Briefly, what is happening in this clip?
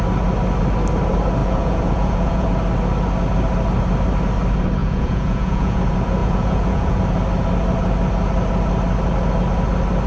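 Electric train running along the track, heard from its front cab: a steady low rumble with a few faint humming tones over it.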